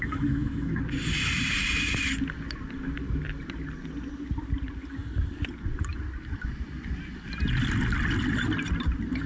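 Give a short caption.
Scuba diver breathing through a regulator underwater.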